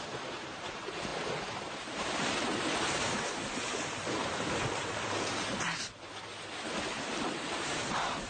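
Rushing, scuffling noise of lionesses struggling with a horned antelope in the dust, surging and easing unevenly, with a brief lull about six seconds in.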